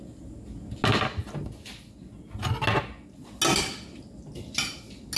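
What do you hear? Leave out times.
Metal kitchen utensils (a knife and a spoon) clinking and knocking against a plate and a ceramic baking dish as cheese is cut and added to the dish.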